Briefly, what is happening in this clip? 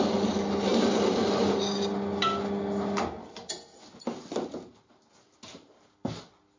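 A flat file rasping against a steel bolt-and-nut spacer spinning in a bench drill press, the drill press motor humming steadily underneath. This is the part being filed down to a 10 mm collar.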